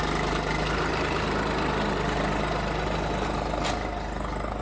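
Farm tractor's diesel engine running steadily at low revs, easing slightly about half a second in, with a single sharp click about three and a half seconds in.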